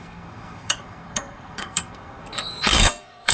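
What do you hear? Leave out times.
Battery-powered impact wrench hammering in five short bursts.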